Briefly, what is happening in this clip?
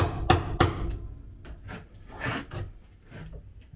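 Claw hammer striking a steel chisel, chopping a brass hinge recess into hard oak.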